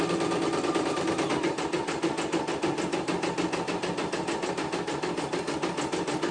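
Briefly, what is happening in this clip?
CNY E900 computerized embroidery machine stitching a design: a fast, even clatter of needle strokes.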